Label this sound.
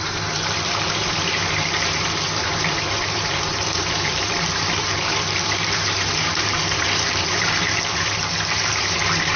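running water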